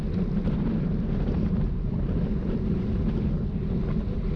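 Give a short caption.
Steady, loud wind rumble on the microphone of a bike-mounted camera while cycling along a street, with road noise and a few faint knocks.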